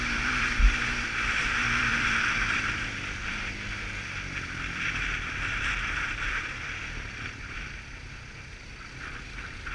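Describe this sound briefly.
Quad bike engine running while riding along a wet track.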